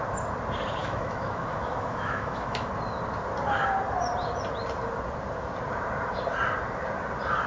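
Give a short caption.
Crows cawing several times, with small birds chirping high and brief, over a steady low background hiss.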